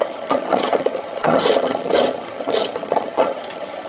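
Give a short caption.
Hand ratchet with a small socket clicking in short irregular strokes as it backs out a sheet-metal screw holding a plastic wheel-housing liner.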